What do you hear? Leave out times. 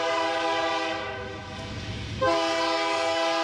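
Real locomotive multi-chime air horn sounding a series of long and short blasts, each a chord of several notes.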